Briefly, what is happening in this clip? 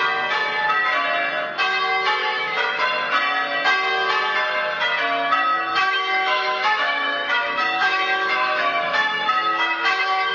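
Church tower bells ringing a continuous, evenly paced stream of strikes, one bell after another in turn, in the manner of English change ringing.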